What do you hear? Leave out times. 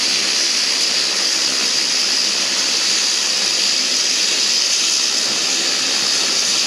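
Twin turboprop engines of an Embraer EMB-120 Brasilia running as it taxis, a steady high hissing whine.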